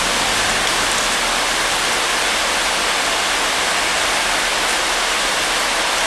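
A steady rushing hiss, even and unchanging, with no separate sounds standing out of it.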